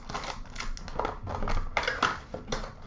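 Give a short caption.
Clear plastic wrapping of trading card packs crinkling on and off in the hands as the packs are handled and opened.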